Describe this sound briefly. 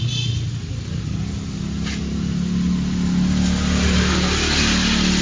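A motor vehicle engine running, its pitch shifting up and down as it revs.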